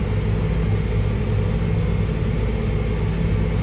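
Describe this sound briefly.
Tractor's diesel engine running steadily under load, heard from inside the cab as it drives across a cotton field.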